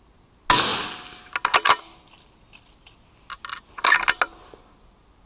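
A .22 rimfire rifle shot, a sharp crack with a short echo tail about half a second in, followed by quick sharp metallic clicks and a second cluster of clacks a little past halfway as the rifle's bolt is worked to chamber the next round.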